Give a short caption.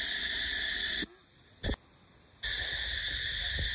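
Steady insect chorus, a continuous high drone of several held tones.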